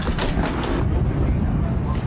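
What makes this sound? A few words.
motorcycle engine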